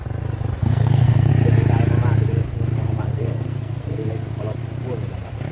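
A small motorcycle passing close by, its engine growing louder about half a second in and loudest until nearly two and a half seconds in, then dying away.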